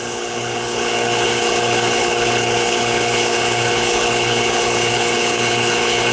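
Commercial single-boiler espresso machine's water pump running steadily, refilling the drained boiler before the heating is switched on. It is a steady mechanical hum with a slow low throb, growing a little louder a second or two in.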